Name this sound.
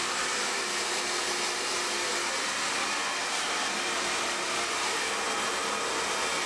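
hair dryer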